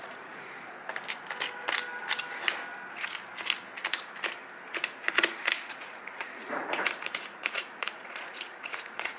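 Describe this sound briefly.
Metal spoon scraping and digging meat out of a cooked giant isopod's shell, giving many small clicks and scrapes.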